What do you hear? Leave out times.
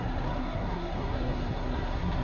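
Truck engine running steadily, driving the hydraulics of an Amco Veba knuckle-boom crane as the boom is worked by remote control.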